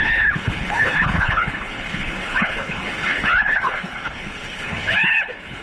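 Wave-pool water churning and splashing around an inflatable ring as artificial waves break. Several short, high-pitched shouts from people in the water cut through it, the loudest about five seconds in.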